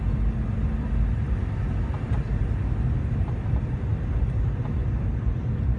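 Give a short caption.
Boeing 717 cabin noise on approach: a steady low rumble of airflow and its two rear-mounted Rolls-Royce BR715 turbofans, with a faint steady hum that fades in and out.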